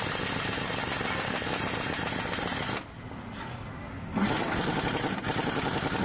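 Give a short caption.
Impact wrench hammering on a nut of the rear stabilizer link.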